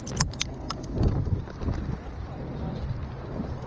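Pigeons' wings flapping in a quick flutter of about ten beats a second in the first half second, with a few single wing claps after, over a steady wind rumble on the microphone.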